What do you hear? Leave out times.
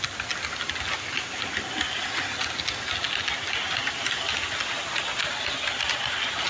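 Model train running on sectional track: a quiet stream of light, irregular clicks over a faint hiss.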